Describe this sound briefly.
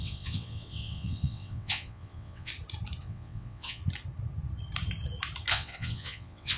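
Clear plastic bag crinkling in irregular sharp crackles as the bagged RO membrane is turned over in the hands, over low handling bumps.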